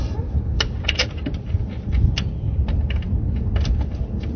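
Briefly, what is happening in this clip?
Irregular metallic clicks, clinks and knocks of a replacement alternator and its bolt being worked into the mounting bracket of a car engine, over a steady low rumble.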